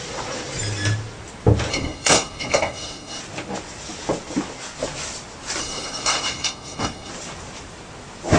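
Small handling and movement noises of a person walking about a small room with a handbag: soft footsteps and rustling, with one sharp click about two seconds in.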